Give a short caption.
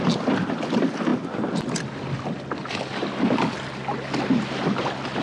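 Wind buffeting the microphone and water splashing irregularly against a kayak hull on choppy open sea.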